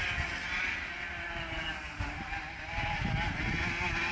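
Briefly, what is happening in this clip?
Go-kart engines revving up and down around a track, the pitch repeatedly rising and falling. Three loud surges stand out, each falling away again.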